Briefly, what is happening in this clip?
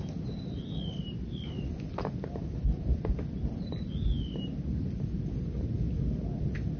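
Steady high-pitched insect drone with short, falling whistled bird calls scattered through.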